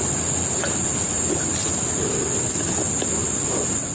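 Insects buzzing in one steady, high-pitched drone, with a few faint clicks.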